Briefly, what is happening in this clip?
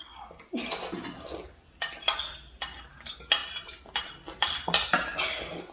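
Spoons and other cutlery clinking and scraping against bowls and plates as people eat, in many short, irregular clicks.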